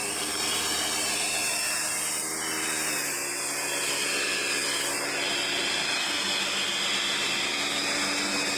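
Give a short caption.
Angle grinder motor running steadily under load, spinning a blade inside a plastic jar to grind rice husks into fine powder. Its tone shifts at a few points along the way.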